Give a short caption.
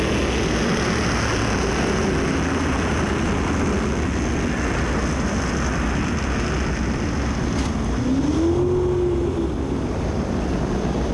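Dragster engine at full throttle, heard from an onboard camera on the car.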